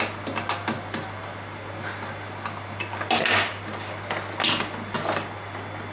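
Scattered clicks and knocks from hands handling a small amplifier circuit board, a hand tool and speaker wires on a wooden desk. The loudest knock comes about three seconds in.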